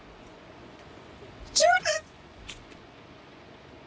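A woman's short choked sob about halfway through: a brief rising cry broken in two.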